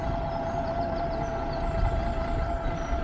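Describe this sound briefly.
Distant engine running steadily, a low rumble under a constant high whine.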